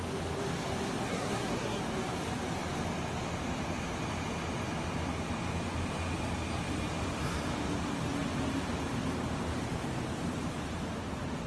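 Kyoto Municipal Subway 10 series train running into an underground station, a steady rumble of wheels on rails with a faint motor tone sliding lower as it slows to stop.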